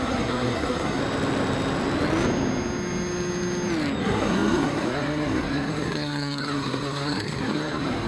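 Electric motor and pusher propeller of a Bixler RC foam plane whining steadily in flight, heard from the onboard camera over a rushing hiss of air. The pitch steps up about two seconds in, holds for about a second and a half, then drops back.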